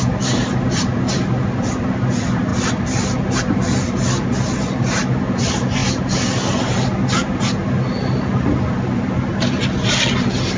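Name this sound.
paintbrush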